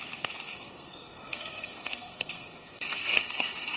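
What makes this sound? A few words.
footsteps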